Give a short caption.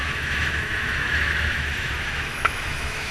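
Wind buffeting the microphone of a camera on a moving bicycle, a steady low rumble with tyre and road noise and a hiss that swells and fades.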